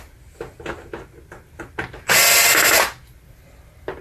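Cordless drill/driver running once for just under a second, backing a screw out of a projector's plastic rear panel, after a few light clicks of the bit being seated and the case being handled.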